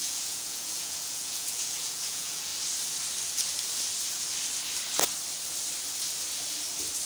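Steady sizzling hiss of a pot of egusi soup cooking on a gas stove, with light crinkling as a Maggi seasoning cube is unwrapped and crumbled in. There is a single sharp click about five seconds in.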